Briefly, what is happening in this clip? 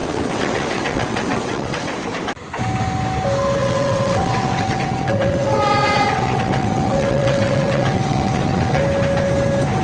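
Level-crossing warning alarm sounding its two alternating notes over the low rumble of a passing KAI diesel locomotive.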